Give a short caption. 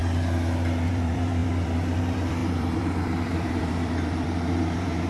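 Double-drum asphalt roller's engine running steadily as the roller compacts fresh asphalt, a constant low hum.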